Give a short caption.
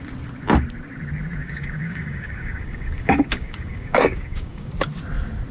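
Camping gear and coffee things being set out on a folding table: scattered single knocks and clacks as items are put down, with short rustles.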